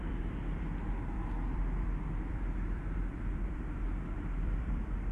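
Steady low rumble of vehicle noise, with no distinct events.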